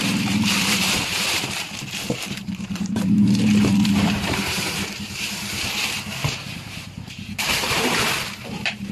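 Plastic bag and cardboard rustling and scraping as a heavy power amplifier is unpacked from its box and styrofoam packing, with a louder stretch of rustling about seven and a half seconds in. A steady low hum runs underneath.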